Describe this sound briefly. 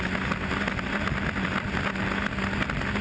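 Onboard a 2.5 Liter Stock inboard hydroplane running flat out: its engine holds a steady, loud drone over the rush of wind and spray.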